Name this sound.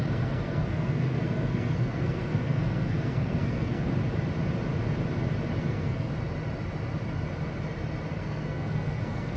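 car wash dryer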